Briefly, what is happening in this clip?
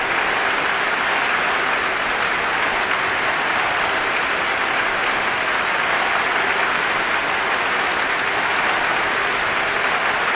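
Audience applause, a dense, even clapping that stays steady.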